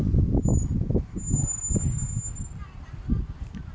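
Street and traffic background: a low, uneven rumble of vehicles and wind on the microphone, with a thin high-pitched squeal lasting about a second around the middle.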